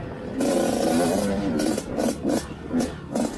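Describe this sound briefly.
Motocross dirt bike engine heard from on board, revving up and easing off over and over as the rider works the throttle along the track, its pitch rising and falling with many brief drops where the throttle is chopped.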